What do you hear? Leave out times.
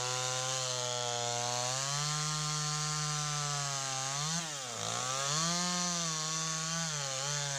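A 25cc top-handle two-stroke chainsaw with a 16-inch bar cuts through mango wood at full throttle, its engine note held low and steady by the load. The revs sag and recover briefly a couple of times.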